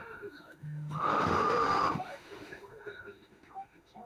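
A man's loud, breathy sigh lasting about a second, starting with a brief low voiced sound.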